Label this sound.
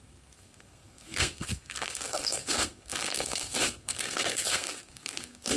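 slime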